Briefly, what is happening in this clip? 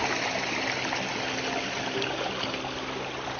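Small creek running and splashing over hand-built rock steps: a steady rush of water, made louder on purpose by the little stone weirs.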